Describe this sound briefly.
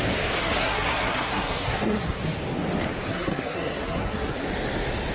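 Ocean surf and wind buffeting the microphone: a steady, loud rumbling wash with a few louder swells.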